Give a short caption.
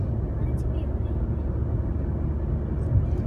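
Car cabin noise while driving on a smooth paved road: a steady low hum of engine and tyres heard from inside the car.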